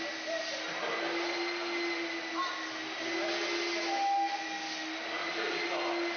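Steam-driven electricity generating machinery running: a steady hum with a thin high whine over a hiss.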